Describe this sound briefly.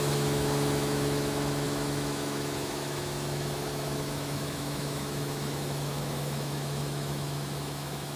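Stargate S6 automatic car wash gantry spraying water over a car: a loud, steady hiss of spray over a steady machine hum.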